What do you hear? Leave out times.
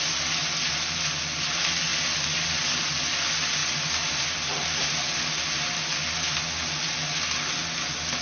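Chopped onion and crushed garlic sizzling steadily in hot oil in a karahi, stirred with a silicone spatula. They are being lightly fried to cook off their raw taste.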